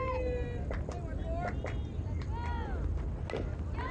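A softball bat hits a pitched ball with one sharp crack about three and a half seconds in. Players shout short calls across the field before the hit.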